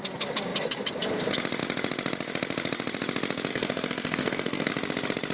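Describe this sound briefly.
Veteran motorcycle engines running.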